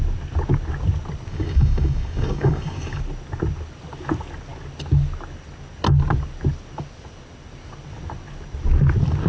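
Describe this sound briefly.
Irregular knocks and thumps on a kayak's hull and deck as a large amberjack is hauled aboard and handled.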